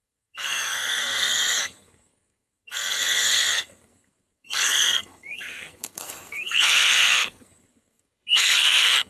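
White-tailed kite giving about five loud, harsh, rasping calls, each up to about a second long, some starting with a short rising whistle.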